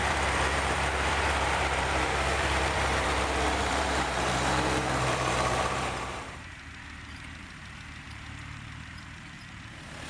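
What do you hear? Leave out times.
Farm tractor diesel engines running steadily, first a tractor pulling a loaded hay trailer.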